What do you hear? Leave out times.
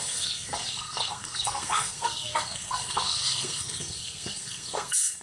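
Chickens clucking and chirping steadily in the background, a dense run of short calls throughout.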